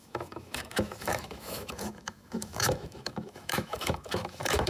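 Scissors and hands working at a thin plastic tie that fastens a plastic model horse into its box packaging: an irregular run of small clicks, snips and knocks with light rustling between them, loudest about three seconds in and again near the end.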